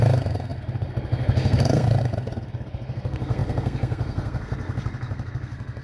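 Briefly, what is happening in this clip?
Honda MSX125SF's 125 cc single-cylinder four-stroke engine idling through a TYGA aftermarket exhaust, with a steady rapid pulse.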